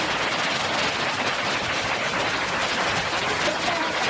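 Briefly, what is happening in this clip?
Narada Falls, a tall waterfall flowing full after recent rainfall, rushing steadily as a loud, constant hiss of falling water. Faint voices can be heard now and then beneath it.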